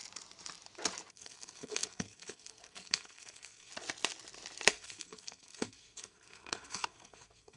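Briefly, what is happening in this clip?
Plastic shrink-wrap crinkling and tearing as it is pulled off a cardboard box of trading cards, a dense run of sharp crackles.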